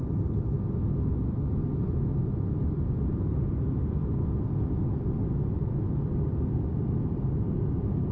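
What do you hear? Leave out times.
Steady cabin noise of a CRJ-550 regional jet in flight: the rear-mounted GE CF34 turbofans and the air rushing past the fuselage make a low, even rumble with a faint steady whine on top.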